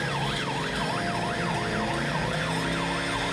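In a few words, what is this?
siren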